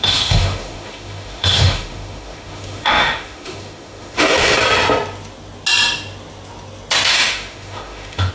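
Wooden spatula scraping and tossing fried rice-vermicelli noodles around a metal wok, in separate strokes about once a second.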